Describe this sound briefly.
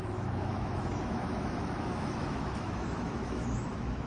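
Steady outdoor background of distant road traffic.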